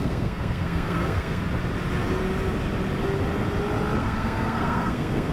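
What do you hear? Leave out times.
Motorcycle engine pulling away several times, its pitch rising with each pull and dropping back, over loud steady wind and road noise on the helmet microphone.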